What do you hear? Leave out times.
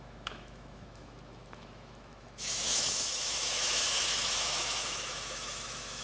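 Water poured from a bottle into a hot pot of rice and vermicelli browned in ghee.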